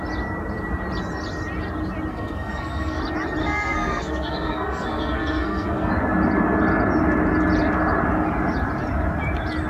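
The twin turbofan engines of an Airbus A300-600ST Beluga running as it approaches overhead: a steady jet noise with a held high whine, growing louder about five and a half seconds in. Small birds call over it.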